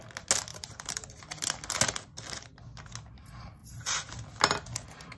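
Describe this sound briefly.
Small resealable plastic bags crinkling and rustling as they are handled, with scattered light clicks and taps of small plastic pieces.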